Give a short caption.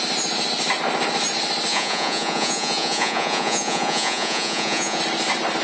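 Automatic bag spout welding machine running: a steady, continuous mechanical noise with a constant hum and no clear separate strokes.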